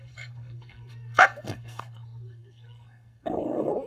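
Pet dog giving a single sharp, grumpy warning bark about one and a half seconds in, then a longer, rough, growly burst near the end.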